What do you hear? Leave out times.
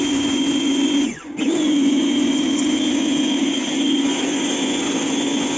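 Small electric pressure washer running steadily, its pump motor humming under the hiss of the water jet spraying the steel chassis of a seed drill.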